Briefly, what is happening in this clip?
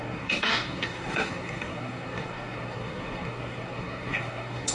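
Metal fork and spoon clinking and scraping while scooping steak and rice: scattered sharp clicks.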